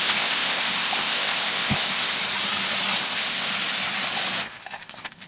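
Garden hose spray nozzle spraying water onto ore gravel in a wire-mesh sifting screen, washing the dirt off the stones: a steady hiss of spray that cuts off suddenly about four and a half seconds in. After it, a few light clicks and rattles as the wet stones are moved on the screen.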